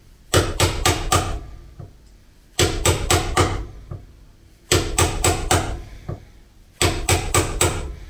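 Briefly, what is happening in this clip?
Claw hammer striking a chisel to chop a hinge recess into a hard oak door frame.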